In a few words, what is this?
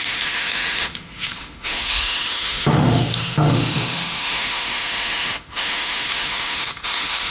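spray can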